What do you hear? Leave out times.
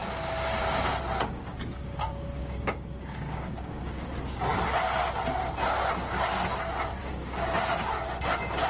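Truck-mounted borewell drilling rig running, its engine a steady low hum.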